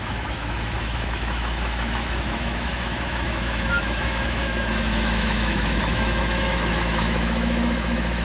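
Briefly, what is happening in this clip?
Heavy diesel earthmoving machinery running steadily.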